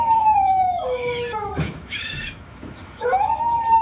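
Recorded wolf howls played back: two long howls, each held near one pitch and slowly falling, one at the start and another about three seconds in, with shorter, higher calls between them.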